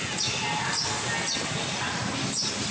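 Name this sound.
animal chirp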